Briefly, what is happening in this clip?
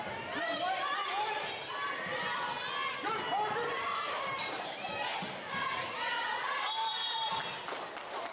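Basketball dribbled on a hardwood gym floor, with many spectators' voices chattering and calling out in the echoing gym.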